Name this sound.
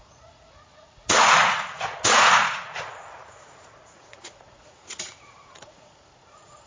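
gunshot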